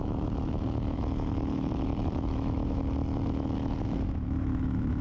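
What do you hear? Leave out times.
Honda Fury's V-twin engine running steadily at cruising speed, with wind and road noise over it.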